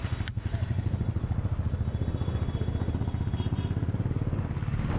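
Royal Enfield Bullet's single-cylinder engine running under way, with a steady, rapid exhaust beat. A short horn toot ends right at the start, and there is one sharp click about half a second in.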